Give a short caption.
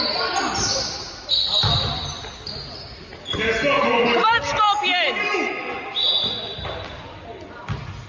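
A basketball being dribbled on a wooden sports-hall floor, with players' shoes squeaking and voices calling out, all echoing in a large hall.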